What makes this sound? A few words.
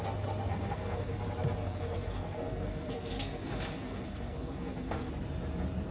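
bakery equipment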